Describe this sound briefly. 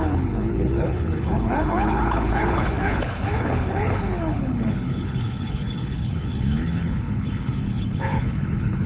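A group of motorcycles idling and revving, their engine pitch rising and falling again and again.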